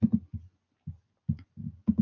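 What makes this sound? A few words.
thumps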